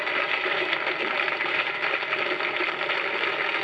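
Studio audience applauding steadily, on old television archive sound.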